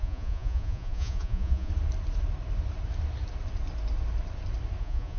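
Paper being handled and pressed down on a craft table: faint small clicks and a brief rustle about a second in, over a steady low hum.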